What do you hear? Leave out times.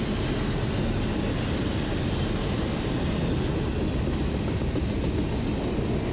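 Double-stack intermodal well cars of a CSX container train rolling steadily past close by: the continuous noise of steel wheels on rail, with the clatter of wheels clicking over the track.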